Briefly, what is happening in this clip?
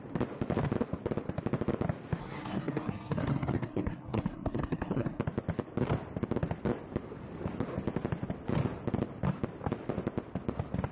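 Aerial fireworks going off in a continuous barrage.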